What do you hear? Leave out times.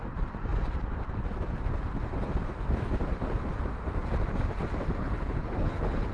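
Steady, loud wind buffeting the microphone of a camera on an electric bike at freeway speed (about 60 mph), mixed with road and passing-traffic rumble.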